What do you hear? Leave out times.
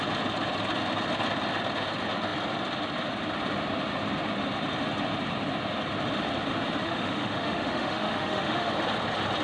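Yanmar YH850 rice combine harvester running as it cuts and threshes standing rice: its diesel engine and threshing gear make a steady drone.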